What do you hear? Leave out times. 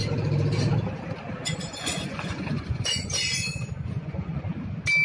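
Hands unpacking a new tractor brake friction disc: cardboard box and plastic bag rustling and scraping, with scattered sharp metal clinks, over a steady low rumble.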